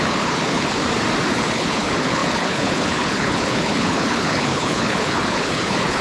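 Steady rushing of river water pouring over a low rock ledge.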